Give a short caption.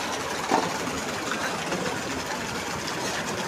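Floodwater rushing steadily along a flooded road and past a drain grate.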